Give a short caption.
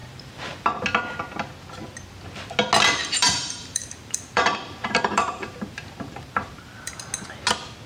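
Irregular metal clinks and clatters of wrenches, washers and a nut being handled on a fuel cell fill plate while a dash-8 bulkhead fitting is fitted and its nut tightened with two wrenches.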